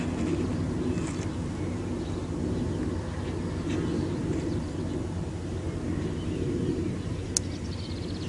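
Outdoor ambience: a steady low rumble with faint, brief bird chirps now and then, a quick run of them near the end, and a single sharp click shortly before.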